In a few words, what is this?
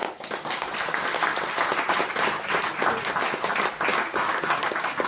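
applause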